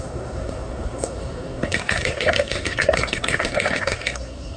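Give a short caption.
Three sharp taps as eggs are cracked.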